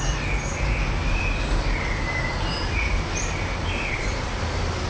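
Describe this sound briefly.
Outdoor ambience with small birds chirping intermittently, over a steady low rumble.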